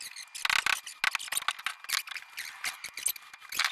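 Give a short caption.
Double-bit axe head being driven down onto its hickory handle with many irregular sharp strikes. A few of the strikes ring briefly.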